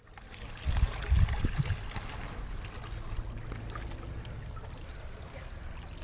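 Water trickling and splashing around a stand-up paddleboard as its paddle strokes through the water, fading in from silence at the start, with a low rumble strongest between one and two seconds in.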